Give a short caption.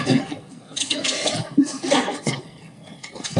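Metal lock pins on the pump's packing being bent straight and worked loose by hand: a string of irregular metallic clinks and short scrapes.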